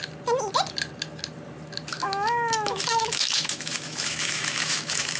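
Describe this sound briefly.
Small clear plastic bag crinkling and rustling as it is handled, in many short, sharp crackles, with a few brief voice sounds in between.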